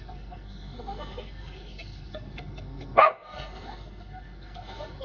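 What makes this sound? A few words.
dog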